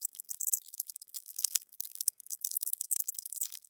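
Cardboard box flaps and plastic wrapping rustling and crinkling as a boxed drum smoker is unpacked, with two quick knocks about one and a half seconds in.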